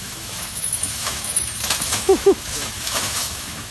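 Baby elephant scuffing and squirming in a pile of loose sand, with rustling scrapes. A little over two seconds in come two short, loud pitched squeaks in quick succession.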